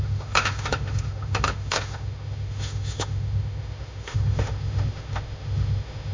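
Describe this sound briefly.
Clinks, rattles and knocks of a folding aluminium roll-top camp table being taken down, over a steady low hum.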